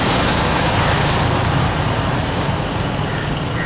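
Outdoor noise of a passing motor vehicle, loudest at the start and fading steadily as it moves away.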